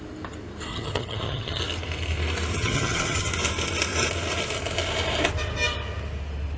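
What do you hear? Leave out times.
Stick arc welding on a steel motorcycle muffler shell.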